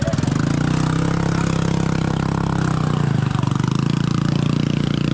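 Small two-wheeler engine running under way, its note dropping about two and a half seconds in, over a steady hiss.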